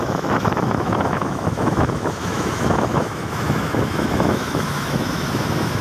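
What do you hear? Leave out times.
Steady wind noise on the microphone over a running motorcycle engine and the surrounding road traffic, heard while riding on the motorcycle.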